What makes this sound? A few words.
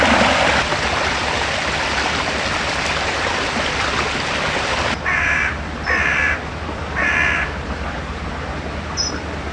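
stream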